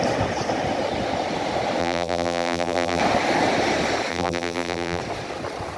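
Surf breaking and washing up a pebble beach, a steady rushing that swells a little about halfway through, with wind buffeting the microphone.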